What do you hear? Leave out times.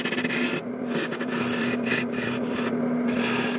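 Wood lathe running with a steady electric-motor hum, while a hand-held turning chisel scrapes and cuts the spinning wooden blank in uneven strokes that come and go.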